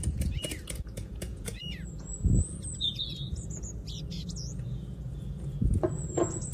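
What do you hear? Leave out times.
Stainless wire whisk clicking and scraping against a glass bowl as flour is beaten into eggs to make pancake batter.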